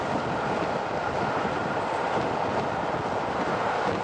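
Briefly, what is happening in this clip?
Passenger coach of a diesel-hauled train running at speed: steady wheel-on-rail noise mixed with wind rushing over a microphone held at an open window. A faint steady high tone sits under the noise throughout.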